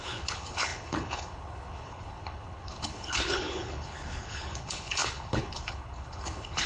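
Hands and sneakers striking a thin exercise mat on asphalt during a burpee: a scatter of short, sharp taps and thuds, about nine of them, some in quick pairs.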